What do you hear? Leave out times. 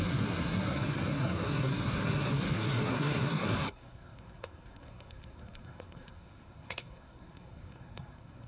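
Handheld gas blowtorch on a butane canister hissing steadily as its flame lights a stack of dry sticks.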